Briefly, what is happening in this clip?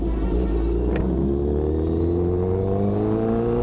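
Sport motorcycle engine pulling away at low speed.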